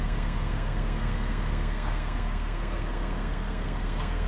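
Steady running noise of a car on the move: a constant low rumble of engine and road with hiss above it.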